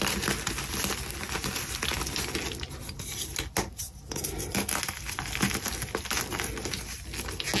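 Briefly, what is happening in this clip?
Dyed gym chalk blocks crushed and crumbled by hand: a continuous crunching and crumbling, broken by several sharp snaps as blocks are snapped in two.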